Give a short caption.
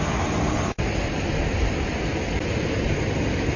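Steady outdoor wind noise rumbling on the microphone over an even rushing hiss.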